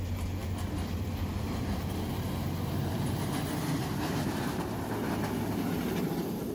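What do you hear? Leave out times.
Track renewal train working on the line: a steady low machine hum with the rumble and clatter of its heavy rail machinery.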